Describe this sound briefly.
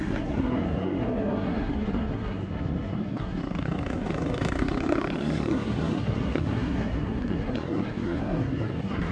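Yamaha YZ450F four-stroke dirt bike engine running under throttle, its pitch rising and falling as the rider accelerates and backs off, heard from the helmet camera.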